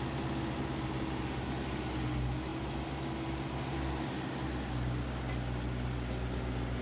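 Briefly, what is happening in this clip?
Kubota U50 mini excavator's diesel engine running while the boom and bucket are worked.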